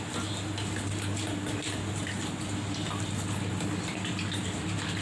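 Metal spoon stirring sugar water in a small steel bowl, giving faint, irregular light clicks and scrapes, over a low steady hum.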